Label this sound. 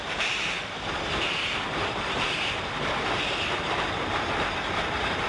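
steam train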